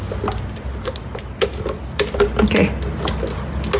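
Silicone spatula scraping thick, creamy dressing in a clear plastic blender jug, with scattered light clicks and knocks as the jug is handled. The blender is not running.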